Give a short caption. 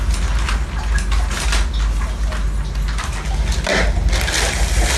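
Plastic mailer bag crinkling and rustling as it is handled and pulled open.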